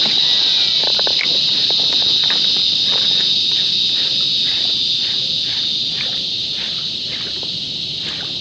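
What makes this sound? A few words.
insects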